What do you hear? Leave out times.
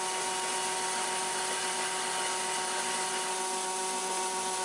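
Screw and bonded-washer assembly machine running at production speed: the vibratory bowl feeder hums while 5.5 × 100 mm screws rattle and hiss around the bowl and along the feed track, over the assembly head's running mechanism. The noise is a steady, dense rattle and hiss with a few constant tones.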